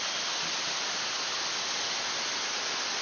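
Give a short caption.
Rushing floodwater and heavy rain: a loud, steady, unbroken rush of water.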